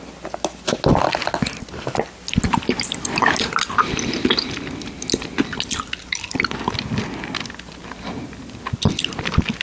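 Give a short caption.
Close-miked eating.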